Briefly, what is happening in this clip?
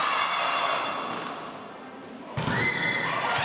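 Shouting voices echoing in a sports hall, with a volleyball thudding.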